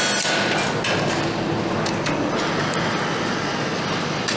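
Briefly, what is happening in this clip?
Factory assembly-line noise.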